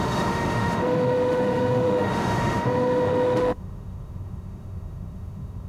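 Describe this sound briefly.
Photo printer running and feeding out a print.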